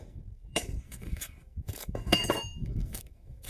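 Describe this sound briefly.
Steel trowel scraping and tapping mortar against stone blocks as random stone walling is laid, with irregular sharp clinks and knocks of stone and steel over a low rumble.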